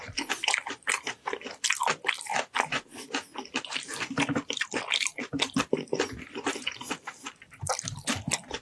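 Close-miked chewing of braised ox foot: a dense, irregular run of wet mouth clicks and smacks as the gelatinous skin and tendon are chewed.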